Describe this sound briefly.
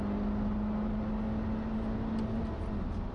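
BMW 420i Gran Coupe's turbocharged four-cylinder engine, tuned and fitted with a Bastuck catback exhaust, heard from inside the cabin at high revs on track.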